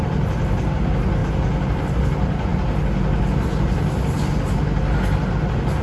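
Steady low mechanical hum, like a running machine, with a few faint steady tones above it and a couple of faint clicks near the end.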